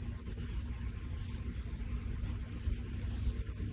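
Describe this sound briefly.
A steady, high-pitched trilling chorus of insects.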